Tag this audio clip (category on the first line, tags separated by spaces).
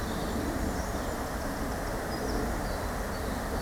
Soundscapes > Nature
phenological-recording field-recording alice-holt-forest raspberry-pi natural-soundscape soundscape nature meadow